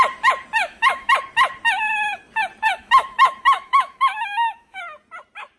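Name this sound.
dog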